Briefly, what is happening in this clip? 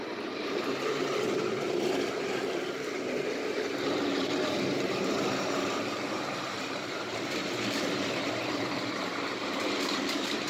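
Thomas & Friends motorized Kenji toy bullet train running on plastic track: a small electric motor whirring and the wheels and coaches rattling along the rails.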